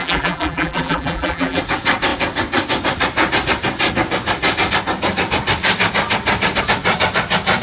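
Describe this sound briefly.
Steam locomotive hauling its train, its exhaust chuffing in a fast, even rhythm that grows steadily louder as it draws near.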